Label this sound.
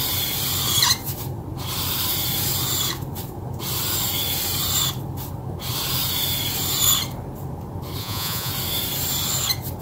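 marker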